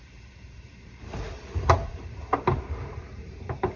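Light clicks and knocks of something being handled: one about two seconds in, a couple more shortly after, and a quick cluster near the end.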